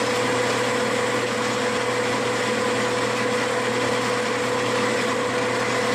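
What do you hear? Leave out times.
Small metal lathe running steadily, with an even hum and whine, while a cutoff tool plunge-cuts grooves into the spinning stator of a model dynamo.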